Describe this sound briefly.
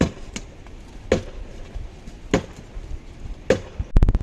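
Chopping.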